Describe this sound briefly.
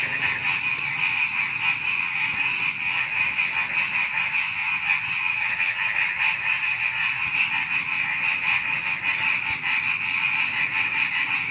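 A dense, unbroken chorus of many frogs croaking together, with crickets chirping in a steady high trill behind them.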